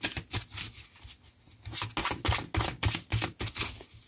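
An oracle card deck being shuffled by hand: quick, irregular runs of soft slaps and clicks as the cards are pulled through and knocked against each other, with a short lull near the middle.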